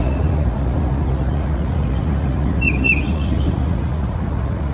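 Songbird chirping outdoors: a short note at the start and two quick downward chirps about three seconds in, over a steady low background hum.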